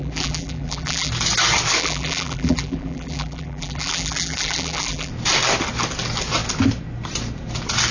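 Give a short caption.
Foil trading-card pack wrappers crinkling and tearing as they are ripped open and handled by hand, in irregular bursts throughout.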